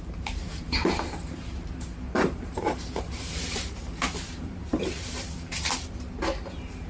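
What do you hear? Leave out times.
Hands unwrapping a cardboard gift box: a ribbon pulled loose and the lid lifted off, heard as faint rustles and light knocks.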